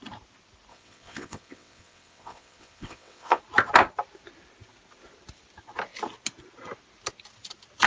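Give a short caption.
Scattered small clicks, taps and rustling of fingers working a stubborn rubber fuel pipe off the back of a Stihl BG86 leaf blower's carburettor, with a few sharper clicks along the way.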